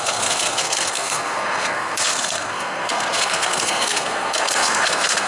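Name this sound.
shovel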